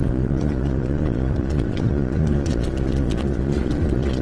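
Steady low road and engine rumble inside the cabin of a moving car, with a few faint light clicks over it.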